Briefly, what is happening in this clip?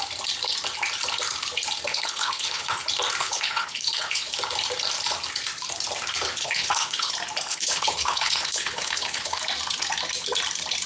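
Water splashing and trickling in a reef aquarium, with many small clicks and taps running through it.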